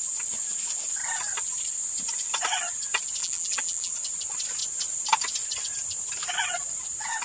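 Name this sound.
bird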